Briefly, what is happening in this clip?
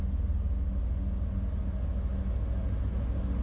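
A GE ES40DC diesel locomotive's V12 engine and a freight train's wheels rumbling steadily as the train passes at close range.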